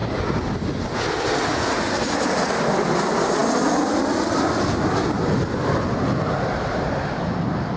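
Jet engines of a low-flying twin-engine Flybe Embraer E-Jet passing overhead on final approach. The noise swells to its loudest about three and a half seconds in as the aircraft goes over, then eases as it moves away. Wind buffets the microphone throughout.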